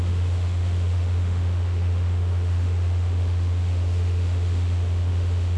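Small motorboat under way at speed: its engine running as a steady low drone, with water rushing and splashing along the hull.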